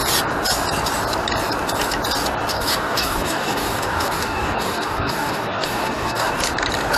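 Aerosol spray-paint can hissing in short bursts, over a steady background noise.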